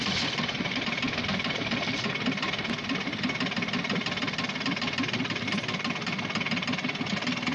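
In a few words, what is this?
engine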